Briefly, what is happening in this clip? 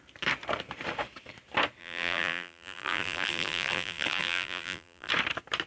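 Glossy pages of a comic book being turned and flipped by hand.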